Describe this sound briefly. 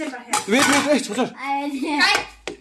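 Voices of children and adults talking over each other.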